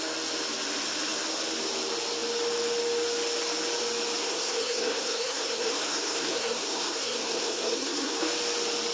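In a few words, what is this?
vacuum cleaner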